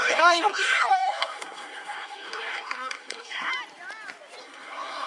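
Many overlapping short, high-pitched shouts and calls from young children playing football, mixed with lower adult voices calling from the sideline, and a few short sharp knocks.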